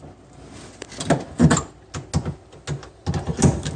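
Hand pop-rivet gun clicking as its handle is squeezed and let go again and again on a tight rivet in a steel plate: about nine sharp clicks in the last three seconds, the loudest near the end.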